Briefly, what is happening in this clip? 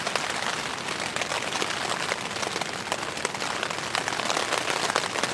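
Rain pattering on the hot tent's fabric, heard from inside the tent: a steady, dense patter of many drops.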